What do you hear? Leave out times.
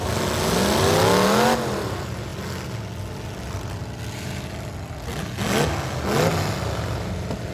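Full-size V8 demolition derby trucks' engines revving hard as the trucks ram and push one another, the pitch rising and falling in several long sweeps.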